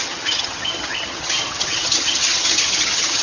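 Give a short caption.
Forest ambience.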